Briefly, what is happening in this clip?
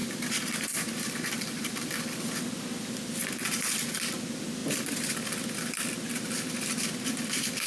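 A lutino cockatiel chewing and tearing at a colored paper flower with its beak: faint, irregular crisp snips and crinkles of paper.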